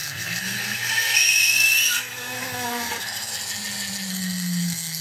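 Small rotary drill running, its bit boring a hole through thin brass sheet, with a louder, harsher cutting sound about a second in. The motor's pitch rises and falls as its speed changes, and a single click comes near the end.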